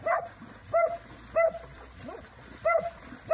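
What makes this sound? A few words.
dog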